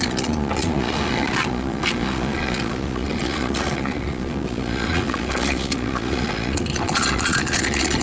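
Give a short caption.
Ice cream scoop portioning cookie dough onto a lined baking sheet.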